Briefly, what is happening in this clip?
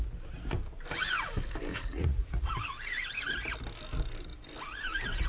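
Low knocks and bumps in a small boat, with a steady high insect drone from the marsh and a few wavering squeaky tones.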